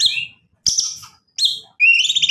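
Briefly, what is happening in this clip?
White-rumped shama singing.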